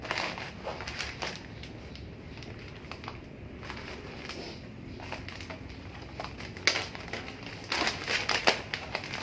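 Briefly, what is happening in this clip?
Sheets of wrapping paper rustling and crinkling as hands fold them and gather them around a bouquet's stems.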